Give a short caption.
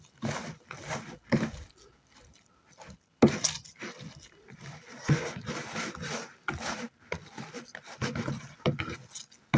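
Hands kneading raw köfte mixture of ground meat, breadcrumbs and egg in a plastic bowl: irregular wet squelching and slapping, with a few louder knocks.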